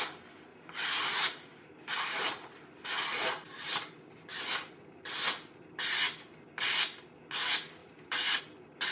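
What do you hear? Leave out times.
A freshly sharpened Japanese deba knife slicing strips off a sheet of paper held in the air, a test of its edge.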